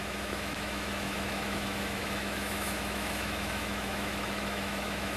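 Steady mechanical hum of the snow plow's electric winch running to take up its line and lift the plow, with the truck's engine idling. A faint click sounds about half a second in.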